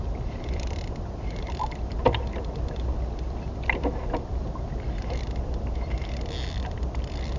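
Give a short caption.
A kayak on open water: a steady low rumble of water and air around the hull.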